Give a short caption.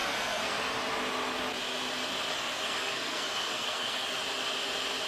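Magnetic drill press's electric motor running steadily, its bit cutting into a steel plate.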